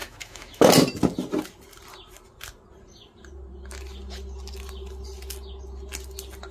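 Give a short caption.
Thin steel transformer laminations being worked loose with pliers and dropped onto a pile of scrap metal: scattered clinks and clatters, with some rustling and tearing of the insulation paper around the coil.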